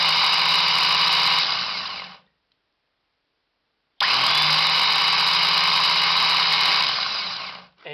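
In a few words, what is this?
electric motor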